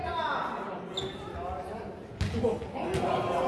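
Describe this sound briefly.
Players' voices shouting and calling in a large, echoing sports hall, with the occasional thud of a faustball being struck or bouncing on the hard court floor.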